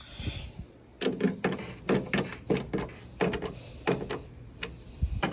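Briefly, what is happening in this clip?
Small metal clicks and clinks of bolts, washers and a hand screwdriver as new hardware is hand-tightened into a tailgate overlay panel, in irregular runs.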